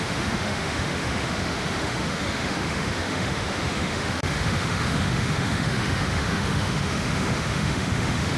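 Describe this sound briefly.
Tall waterfall plunging onto rocks: a steady, unbroken rush of falling water.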